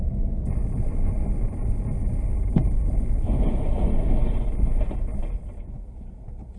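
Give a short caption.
Road and tyre noise of a car driving on a snowy highway, heard inside the cabin: a steady low rumble.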